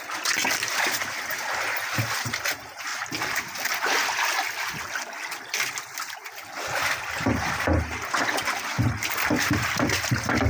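Water splashing and trickling in the bottom of a small outrigger fishing boat's hull around a freshly caught squid. From about six and a half seconds in, louder low thumps and knocks join it.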